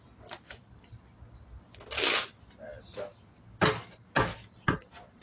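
A short hiss about one and a half seconds in, then three sharp knocks about half a second apart, with faint ticks between them.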